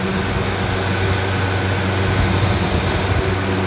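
Bohn refrigeration condensing unit running: condenser fans and compressor making a steady loud drone with a low hum.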